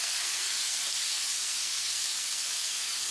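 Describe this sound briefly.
Battered chicken pieces frying in hot oil: a steady sizzle.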